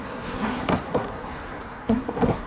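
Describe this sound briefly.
Plastic snow shovel chipping and prying a sheet of ice off a vinyl trailer cover.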